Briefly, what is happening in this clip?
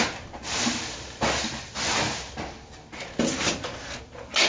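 A trowel scraping stiff cement mortar out of a plastic bucket and spreading it over a tiled floor: a run of short irregular scrapes and taps.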